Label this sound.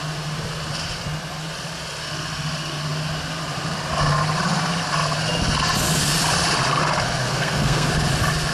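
4WD engine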